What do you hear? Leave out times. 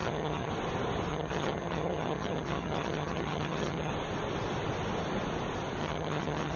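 A steady, even rushing noise like falling water, starting abruptly a moment in and holding unchanged throughout.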